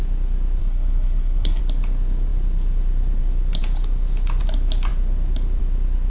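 Scattered clicks of a computer mouse and keyboard, a handful of them coming quickly near the end, over a steady low hum.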